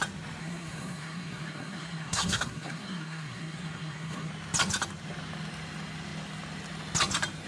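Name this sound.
candy machine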